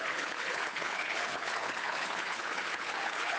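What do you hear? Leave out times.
An audience clapping steadily.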